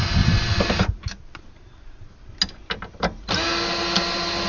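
Cordless drill-driver running in two short bursts with a steady motor whine, the second one longer, with a few sharp clicks and knocks between them.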